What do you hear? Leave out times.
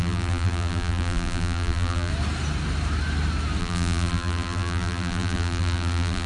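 A steady low machine rumble, like an engine running, holding level without change.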